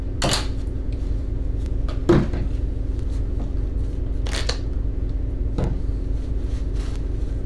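Several short hissing squirts from a trigger spray bottle of Windex, a second or two apart, over a steady low hum.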